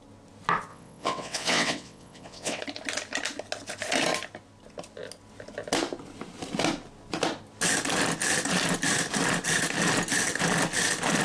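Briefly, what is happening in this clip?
Kitchen clatter of bowls and utensils, sharp clicks and knocks.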